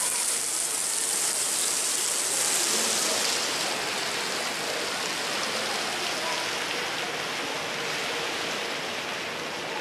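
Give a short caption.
Heavy rain pouring down, a steady hiss of the downpour hitting the ground.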